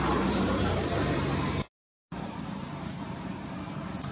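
Steady outdoor background noise with a faint high tone, broken by about half a second of complete silence two seconds in, and one short high squeak near the end.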